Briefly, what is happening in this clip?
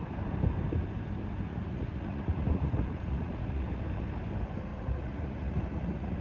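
New Holland B110B loader backhoe's diesel engine idling steadily.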